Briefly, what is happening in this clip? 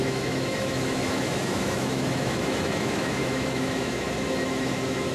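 Quadcopter drone's propellers humming steadily: a low multi-toned hum over a hiss, wavering a little in strength.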